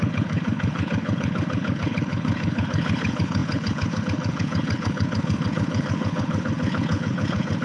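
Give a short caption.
A two-wheel hand tractor's single-cylinder diesel engine runs steadily under load as it pulls cage wheels and a puddler through paddy mud. It grows gradually fainter as the tractor moves away.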